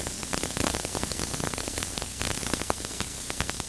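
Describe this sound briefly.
Basketball being played on a gym's hardwood court: irregular knocks of the ball bouncing and players' footfalls, over a steady hiss and low hum.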